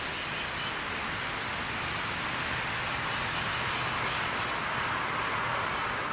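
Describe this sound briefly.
Insects chirping outdoors.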